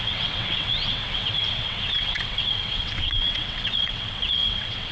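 Small birds chirping over and over in short high notes. Wind rumbles on the microphone, with a louder low buffet a little past three seconds in.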